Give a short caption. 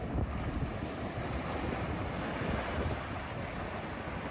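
Ocean surf breaking on a rocky reef, with foaming water washing between the rocks.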